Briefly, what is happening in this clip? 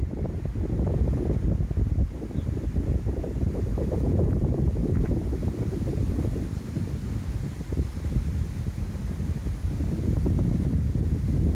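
Wind buffeting the microphone: a loud, gusting low rumble that rises and falls without a break.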